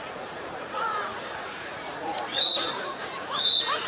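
Distant shouting of players on a football pitch, then two short blasts of a referee's whistle, one about two and a half seconds in and one near the end.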